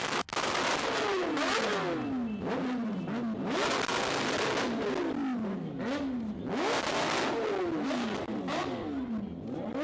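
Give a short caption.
Several superbike engines revved in turn: quick throttle blips that climb and fall in pitch, one after another, with a few longer, louder bursts at high revs.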